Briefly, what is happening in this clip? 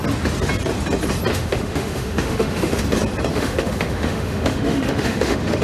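Freight train cars rolling steadily past: a continuous rumble of steel wheels on rail with many quick clicks and clacks as the wheels cross rail joints.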